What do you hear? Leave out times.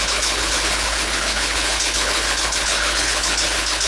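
Steady hiss with a low hum underneath, unchanging throughout, with no distinct events: the background noise of an old film soundtrack.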